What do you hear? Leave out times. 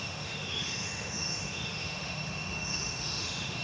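Outdoor ambience: birds chirping in short repeated calls over a steady high-pitched insect drone and a low rumble.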